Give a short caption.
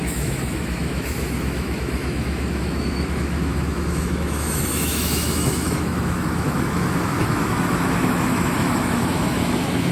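MARC 7700-series stainless-steel passenger coaches rolling past close by, a steady loud rumble of steel wheels on the rails.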